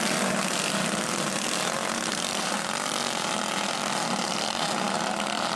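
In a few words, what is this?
go-kart engine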